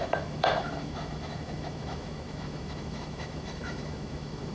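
Three sharp clinks in the first second as a ceramic cup and a stainless steel milk pitcher are handled during the pour of steamed milk, the third the loudest. After that only a faint low hum and a few tiny ticks while the milk pours almost silently.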